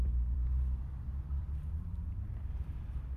La Creu del Grau, València, Valencia, Spain - train coming out of the tunnel
a deep bass drone is audible long time before the train comes out of the tunnel
recorded with olympus ls-14
March 2016